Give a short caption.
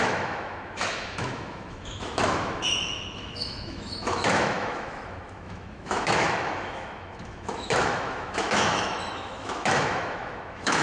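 Squash rally.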